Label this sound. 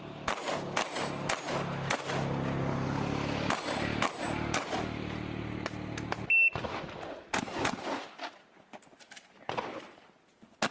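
shotgun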